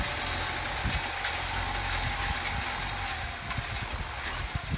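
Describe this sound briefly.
New Holland TD90D tractor's diesel engine running steadily under load as it pulls a disc harrow through dry field soil.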